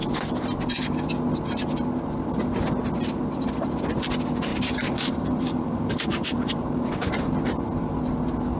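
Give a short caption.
Scattered light clicks and rattles of plastic drag-chain links and small hardware being handled during assembly, over a steady low hum.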